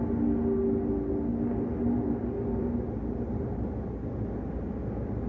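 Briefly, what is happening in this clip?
Steady low rumble running without a break.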